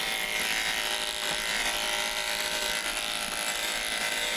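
Electric pet grooming clippers running steadily while shaving through a dog's thickly matted, felted coat.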